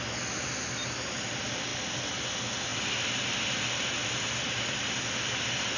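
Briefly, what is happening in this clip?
Hot air rework station blowing a steady hiss as a shorted capacitor is heated off a MacBook logic board.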